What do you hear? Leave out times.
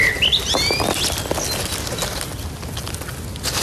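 Dry leaves, pine needles and twigs rustling and crackling as a hand rummages through forest-floor litter, with small birds chirping now and then in the background.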